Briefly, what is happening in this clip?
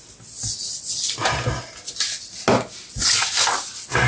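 Irregular handling noises: soft rustles, light taps and clicks at an uneven pace.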